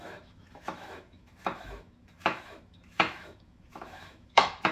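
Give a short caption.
Kitchen knife chopping green bell pepper on a wooden cutting board.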